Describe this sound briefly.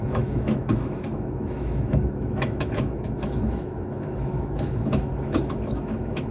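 Scattered metallic clicks and taps of an adjustable wrench loosening a line fitting at the head of an aircraft crew oxygen cylinder, over a steady low hum.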